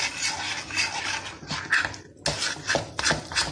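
Metal spoon stirring thick gram-flour batter in a glass dish, scraping and knocking against the glass in quick repeated strokes, about three a second, growing sharper and louder in the last second and a half.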